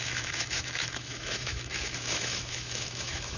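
Metallic wrapping paper and tissue paper crinkling and rustling as a gift is unwrapped by hand, with one sharp snap about a second in.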